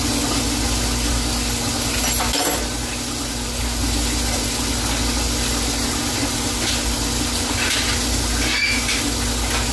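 Kitchen handling sounds at a counter: one sharp click about two and a half seconds in, then a few light knocks and ticks later, over a steady low hum.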